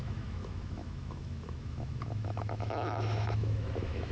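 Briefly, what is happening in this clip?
A puppy gnawing on a chew toy.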